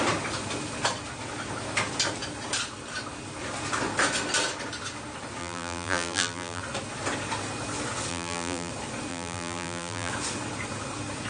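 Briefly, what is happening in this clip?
Metal ladle clinking and scraping against large aluminium stockpots, in irregular knocks over a steady background noise.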